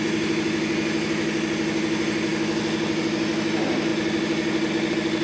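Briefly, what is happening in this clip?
Maruti 7.5 hp piston air compressor with a 500-litre tank, its electric-motor-driven pump running steadily with a fast, even pulsing beat.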